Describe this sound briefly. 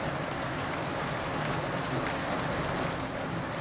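Steady rain falling on wet concrete paving and a street, an even hiss of drops.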